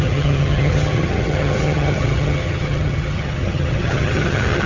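A steady low rumble with a faint hum underneath, over light rustling of loose copper winding wire being sorted by hand.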